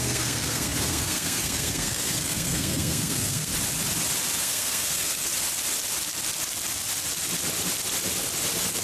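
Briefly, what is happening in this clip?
Heavy rain pouring steadily in a thunderstorm.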